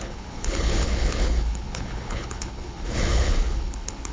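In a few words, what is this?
stylus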